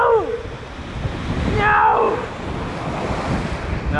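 Surf breaking and washing over the rocks, with gusty wind buffeting the microphone. A short falling call sounds at the start and a fainter one about two seconds in.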